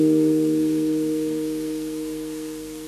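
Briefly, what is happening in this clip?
Acoustic guitar's final chord ringing out and slowly fading.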